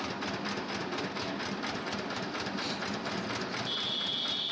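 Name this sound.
potter's wheel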